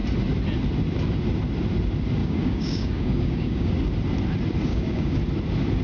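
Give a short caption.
Steady low cabin noise of a twin-engine jet airliner on final approach to landing: engine and airflow rumble heard from inside the cabin at a window seat.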